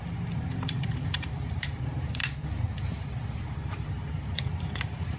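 Plastic clicks and taps of a Nokia feature phone's housing parts being handled and fitted together: a few sharp clicks about half a second apart, the loudest about two seconds in, then two fainter ones near the end, over a steady low hum.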